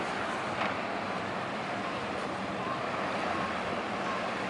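Motor yacht's engines running steadily as it pulls out of a lock chamber, its propeller wash churning the water behind the stern.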